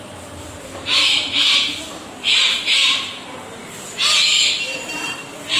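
Sharp, hissing breath exhalations from karateka performing a Goju-ryu kata, pushed out with the techniques. About six short bursts over five seconds, some in quick pairs.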